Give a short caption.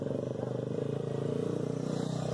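A motor vehicle's engine running close by in the street, steady and loud.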